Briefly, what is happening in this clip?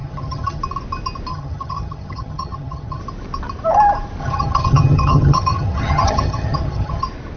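Small bell on a hunting dog's collar ringing in quick, uneven jingles as the dog moves.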